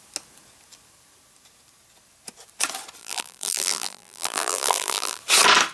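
Small cardboard parts box being cut and torn open with a pocketknife: scraping and tearing of cardboard in several short bursts, starting about two seconds in.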